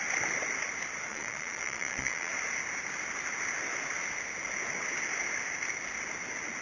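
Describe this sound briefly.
Whitewater rapids of a small river in flood, running at very high flow, rushing steadily, with a few brief louder moments.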